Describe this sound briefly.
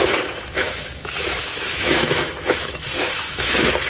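Hands squeezing and kneading a crumbly, airy slime: dense wet crackling and popping as the slime is pressed and pulled apart.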